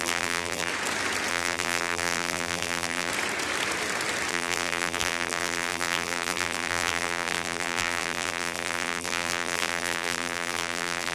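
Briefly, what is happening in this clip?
Large concert audience applauding, a steady even clapping that neither builds nor fades.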